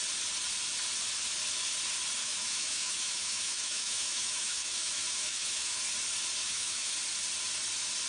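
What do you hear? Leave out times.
Seasoned oxtail pieces browning in hot oil in a pot: a steady sizzle.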